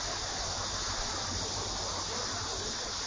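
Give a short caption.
A steady, even outdoor hiss, strongest high up and unchanging throughout, with faint, low murmured speech over it.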